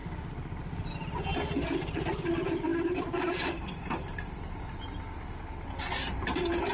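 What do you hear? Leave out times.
Tracked excavator's diesel engine running steadily as the machine travels on its steel tracks, with frequent short clanks and knocks throughout.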